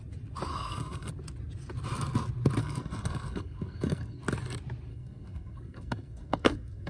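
Honda Civic cabin air filter cartridge scraping and knocking against its plastic housing as it is wiggled up, down and side to side to work it free. Short rustling scrapes come with scattered clicks, and there is a sharper knock late on.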